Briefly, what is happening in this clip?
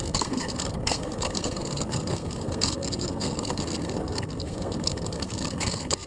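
Specialized Rockhopper Pro mountain bike riding fast down dirt singletrack, heard through a handlebar-mounted action camera: a steady loud rumble of tyres on the trail and wind on the microphone, with occasional knocks over bumps.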